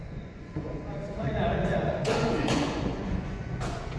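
Three sharp hits in a large sports hall, about two, two and a half and nearly four seconds in, over faint background voices.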